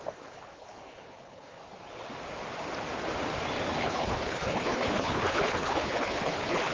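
Creek water running, faint at first, then swelling about two and a half seconds in to a steady rush.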